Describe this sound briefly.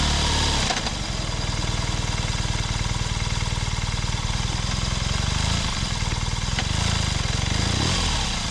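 BMW R nineT's boxer-twin engine idling.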